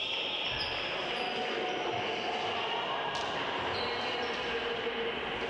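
Basketball court din in a reverberant sports hall: short high squeaks of basketball shoes on the wooden floor over a steady wash of noise with a high-pitched tone held throughout.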